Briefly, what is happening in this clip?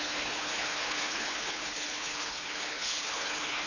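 Bottling-line machinery for 6-litre PET bottles running.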